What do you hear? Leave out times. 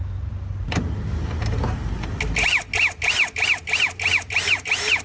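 Dekton cordless drill/driver driving a bolt in short trigger bursts.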